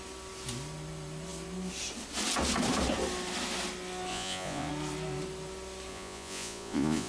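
Steady electrical hum, with a low voice sounding briefly twice. A loud, rough noise comes about two and a half seconds in and lasts under a second, and a shorter one comes near the end.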